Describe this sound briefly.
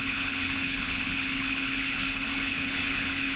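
Light aircraft's engine and propeller running steadily in level flight, with rushing airflow over the camera mounted outside on the airframe.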